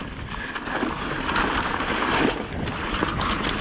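Mountain bike rolling fast over a dry, leaf-covered dirt trail: tyre and leaf crunch with rattling of the bike, and wind rushing over the microphone.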